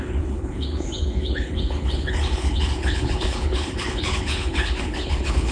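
Red-vented bulbuls chirping at their nest: a quick series of short, high chirps, sparse at first and then about three or four a second from half a second in.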